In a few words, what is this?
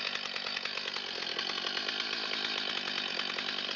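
chainsaw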